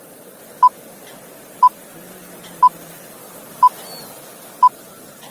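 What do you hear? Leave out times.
Film-leader countdown beeps.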